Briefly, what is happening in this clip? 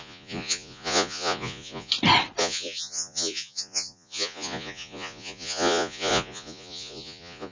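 Two people slurping and chewing noodles from bowls in quick, irregular slurps, eating as fast as they can.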